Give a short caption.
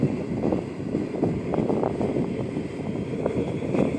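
Model helicopter's JetCat PHT3 turboshaft turbine running up on the ground while its main rotor turns, getting steadily louder.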